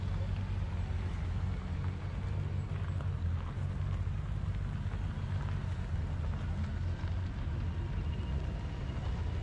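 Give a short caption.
Several Honda Gold Wing touring motorcycles rolling past slowly one after another, their engines making a steady low hum.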